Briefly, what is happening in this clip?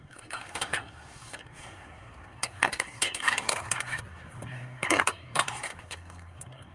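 Metal kitchen vessels and utensils clinking and knocking.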